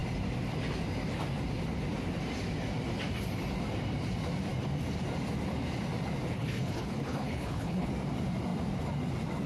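Container freight train's flat wagons rolling past, a steady loud rumble of wheels on the rails with scattered clicks. The last wagon goes by near the end and the sound starts to ease off.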